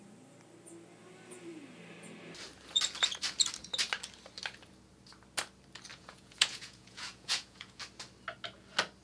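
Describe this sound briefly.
Scattered light clicks and taps of small objects being handled.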